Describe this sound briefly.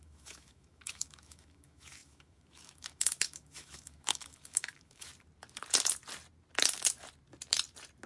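Thick clear slime loaded with foam beads and fishbowl beads being stretched, folded and pressed by hand, giving irregular sharp clicks and crunchy pops in quick clusters.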